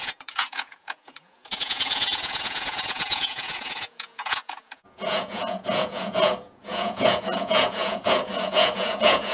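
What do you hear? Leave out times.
Hand saw cutting through wood in quick back-and-forth strokes, in several runs broken by short pauses.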